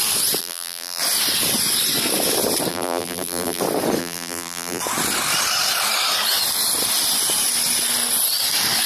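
1/8-scale Serpent 811 Be Cobra brushless electric RC buggies driving fast across grass, their motors giving a steady high whine over a rushing noise.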